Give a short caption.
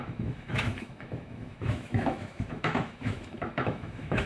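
Bread dough being kneaded by hand on a floured wooden table.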